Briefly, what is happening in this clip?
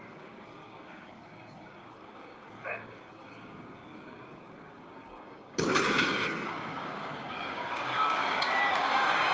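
Low stadium crowd murmur.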